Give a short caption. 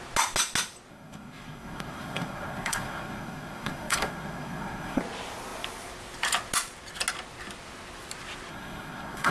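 Sharp metal clicks and taps from a Remington 7600 pump-action rifle's receiver as its trigger-group pins are pushed out and the trigger assembly is worked loose. Two quick runs of three clicks come early.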